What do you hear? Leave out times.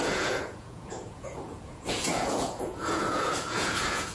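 A man's breath or mouth noises.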